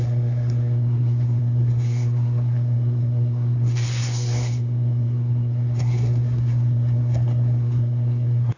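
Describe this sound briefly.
Small geared electric motor running with a steady low hum, with short bursts of rustling handling noise as the wooden base box is moved about.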